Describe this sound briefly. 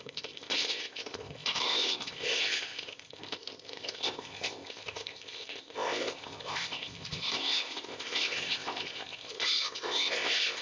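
A steel slotted ladle stirring and sloshing through watery potato and tomato curry in an aluminium pot, mixing in freshly added spice powders. The strokes are irregular.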